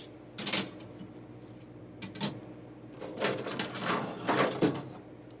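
Pencil and ruler working on drafting paper: a brief scrape under a second in, a couple of light clicks a little past two seconds, then a longer stretch of pencil scratching from about halfway through.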